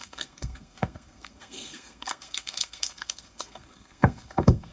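Foil Pokémon booster pack wrapper crinkling and being torn open, a run of small crackles and rips, with two dull knocks a little past four seconds in.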